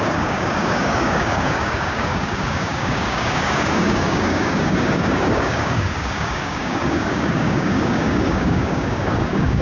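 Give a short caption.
Tsunami floodwater rushing through a street and surf breaking, with wind buffeting the microphone.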